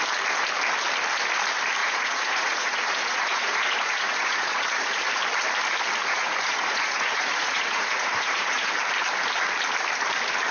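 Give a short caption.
Large audience applauding steadily in a hall.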